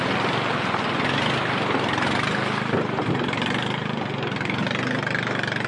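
A small boat's outboard motor running steadily, with water churning and splashing around the bow as caimans thrash in the shallow channel.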